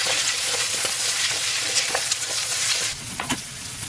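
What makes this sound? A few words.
frying pan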